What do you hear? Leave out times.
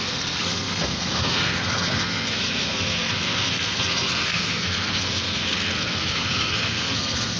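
Fire hose spraying water in a steady rush, with a low steady hum beneath it.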